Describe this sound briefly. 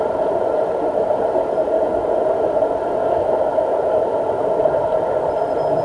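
Steady underwater drone of a deep diving pool, heard with the microphone submerged: an even, unbroken hum with a few faint constant tones above it.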